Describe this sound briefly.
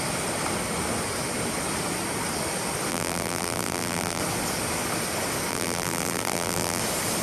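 Steady, even rushing noise with a thin, constant high whine above it and a few faint ticks.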